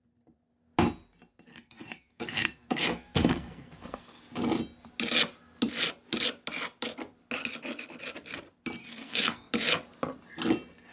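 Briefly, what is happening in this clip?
Chipping hammer knocking and scraping slag off a fresh stick-electrode weld bead on thin steel sheet. Two separate taps.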